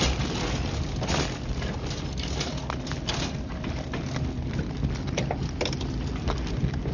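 A metal shopping cart loaded with groceries being pushed along, its wheels rumbling and the basket rattling and clinking, with a sharper knock about a second in.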